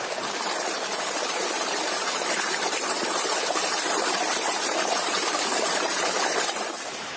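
Steady hiss of a stream's running water, which softens a little before the end.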